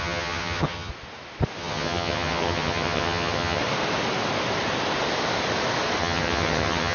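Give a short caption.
Steady, even rushing noise with no clear source.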